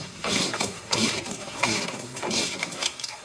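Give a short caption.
Socket ratchet clicking rapidly as a 21mm nut is run off the lower bolt of a rear shock absorber, the bolt head held with a wrench.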